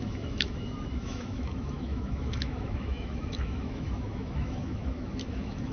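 A utensil clinking against a bowl a handful of times during eating, short sharp clicks over a steady low background rumble.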